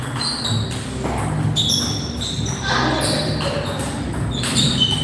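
Table tennis rally: the celluloid ball clicking sharply off bats and table in a quick, uneven series of hits, ringing slightly in a large hall.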